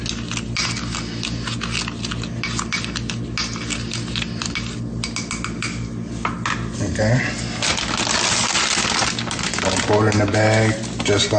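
A spoon stirring dry seasoning in a small glass bowl: a run of light, irregular clicks as it taps and scrapes the glass, then a brief rustle.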